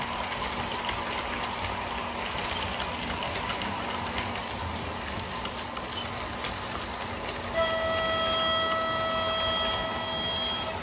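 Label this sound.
model train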